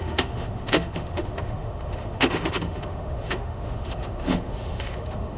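Sheet-metal stovepipe sections clanking and scraping as they are pushed together and fitted, with about six sharp knocks spread through, over a steady low rumble.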